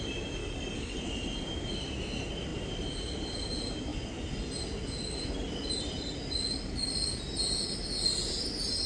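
Indian Railways ICF passenger coaches rolling past, with a steady low rumble of wheels on rail and high-pitched wheel squeal in several tones. The squealing grows louder and busier from about two-thirds of the way through.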